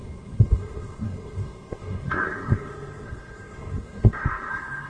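Intro of a backing track playing: soft low thumps of a beat, with sustained keyboard chords coming in about two seconds in and again near the end, over a steady low hum.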